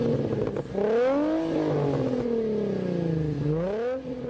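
An engine revving, its pitch gliding up and down. It holds high, dips briefly about a second in and climbs again, then falls slowly for a couple of seconds before rising once more near the end.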